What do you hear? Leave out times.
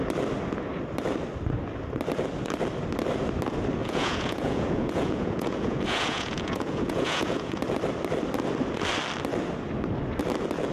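A 25-shot consumer fireworks cake firing in quick succession.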